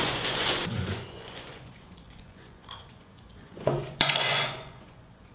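Paper towel rustling and crinkling for about a second. About three and a half seconds in, a sharp clink and a brief clatter, like cutlery or a glass jar set down on a table.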